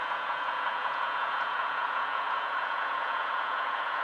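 Heljan Class 15 model diesel locomotive running on a Loksound 5 micro DCC sound decoder: the recorded diesel engine sound plays steadily from its small onboard speaker as the model moves along the track.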